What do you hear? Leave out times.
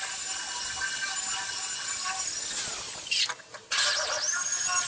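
Corded electric drill running at speed, boring a hole in the wall for a Dynabolt anchor, with a steady high whine.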